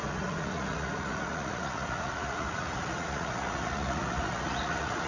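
Steady background noise with a low, even hum that fades out about halfway through.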